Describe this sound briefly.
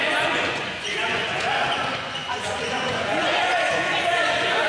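Several basketballs being dribbled on a sports-hall floor, an irregular patter of bounces, under a steady din of young people's shouts and chatter that echoes in the large hall.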